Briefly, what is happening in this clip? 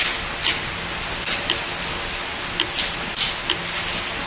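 A deck of oracle cards being shuffled by hand.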